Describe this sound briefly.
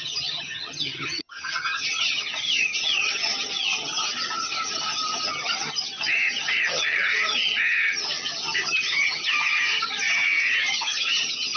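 Many birds chirping busily.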